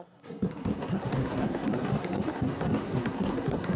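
Many people applauding by thumping their desks, a dense run of thuds that starts about half a second in and keeps going.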